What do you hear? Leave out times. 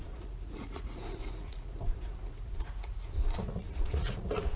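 Fillet knife cutting along a black drum's scaled skin as the fish is filleted on crushed ice in a stainless steel sink: light scraping and ticking.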